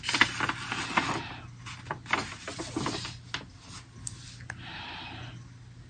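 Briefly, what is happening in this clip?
A coloring book's paper page being turned by hand.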